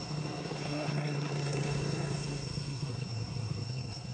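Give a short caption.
Steady high-pitched drone of insects.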